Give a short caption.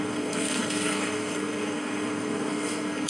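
Warm water poured from a measuring jug into a plastic mixing bowl.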